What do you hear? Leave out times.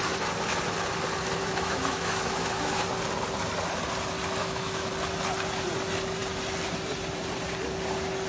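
Garden fountain splashing steadily, over a constant low hum.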